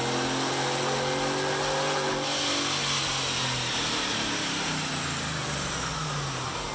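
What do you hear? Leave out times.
Callaway-supercharged V8 of a GMC Yukon Denali making a wide-open-throttle pull on a chassis dyno.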